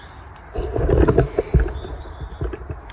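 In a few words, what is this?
handling noise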